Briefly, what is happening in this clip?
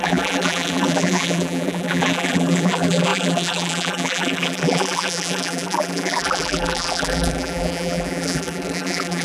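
Shallow river water lapping and splashing right against the microphone of a camera held at the surface, with irregular small splashes and knocks.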